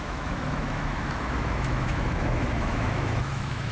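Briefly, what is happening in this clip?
A road vehicle passing on the highway.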